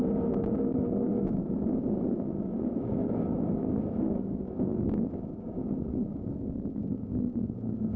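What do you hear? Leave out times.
BMW M5 F10's twin-turbo 4.4-litre V8 heard from inside the cabin, accelerating hard.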